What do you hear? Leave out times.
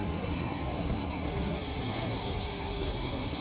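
Berlin U-Bahn train pulling into an underground station: a rumble of wheels on rail that builds as it comes out of the tunnel.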